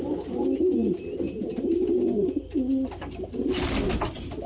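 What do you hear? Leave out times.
Racing pigeon cocks cooing over and over in a wooden breeding box, the low swooping coos of males claiming nest boxes.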